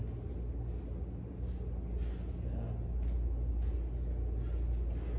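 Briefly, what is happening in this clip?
Indistinct distant talk over a steady low hum of room noise, with a few short rustles.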